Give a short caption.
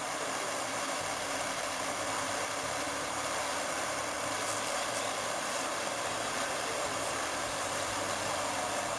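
Claas Lexion combine harvester working in wheat, threshing and unloading grain while a tractor runs alongside. A steady machinery drone with a constant whine.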